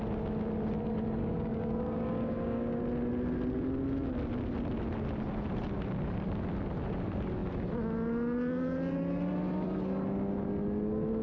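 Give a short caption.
Motorcycle engine running at road speed under wind and road rush, its pitch following the throttle.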